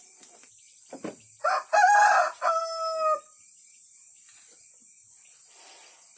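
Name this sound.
rooster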